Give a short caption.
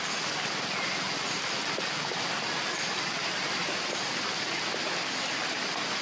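Steady hiss of light rain falling on forest leaves, with scattered small ticks of drops.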